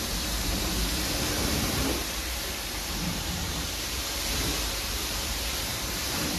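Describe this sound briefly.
High-pressure washer lance spraying a steady jet of water onto a car's bonnet and front wing, a continuous hiss as it rinses off the pre-wash foam.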